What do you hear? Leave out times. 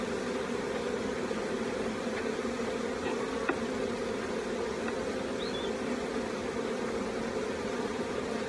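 Honeybees humming steadily around an open hive, a dense low buzz.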